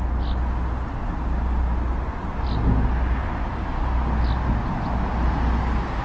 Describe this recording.
Listening to the soundscape at the recycling centre. Great drone/hum from Irish cement across the road. #WLD2018